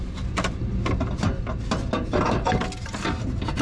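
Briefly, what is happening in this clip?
Irregular sharp metallic clicks and knocks as the exhaust manifold with its catalytic converter is worked loose off the cylinder-head studs, metal parts rattling against each other.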